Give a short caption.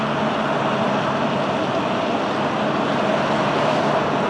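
City traffic and road noise heard from a moving bicycle, with wind on the microphone and the low hum of vehicle engines coming and going.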